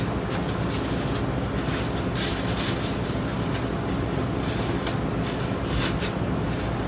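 Thin plastic grocery bag crinkling and rustling in irregular bursts as it is handled and pushed down between a helmet's liner and shell with a stiff plastic tool.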